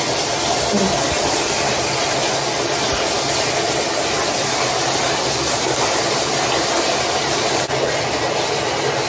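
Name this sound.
running water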